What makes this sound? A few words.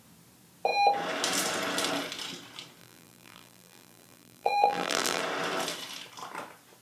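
treat dispenser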